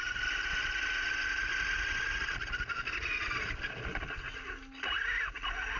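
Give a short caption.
Electric motor and drivetrain of a Traxxas Rustler RC truck whining.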